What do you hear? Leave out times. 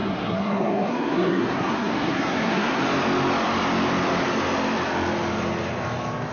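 A pack of stock race cars at racing speed, many engines running hard together.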